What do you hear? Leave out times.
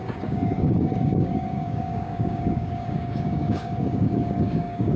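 Road traffic going by in irregular swells, with a steady high-pitched hum underneath.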